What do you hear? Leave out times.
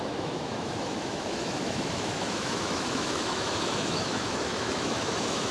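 A small creek's flowing water, a steady, even rush with no break.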